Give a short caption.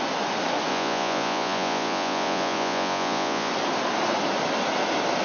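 River water rushing over rocky waterfall cascades: a dense, even rush that holds steady.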